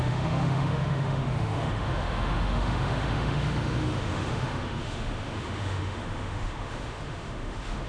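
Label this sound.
vehicle engine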